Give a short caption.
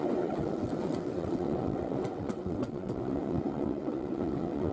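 Heritage passenger coaches running at speed behind a steam locomotive, heard at an open carriage window: a steady rolling drone of wheels on rail, with rushing air and the clickety-clack of wheels over rail joints.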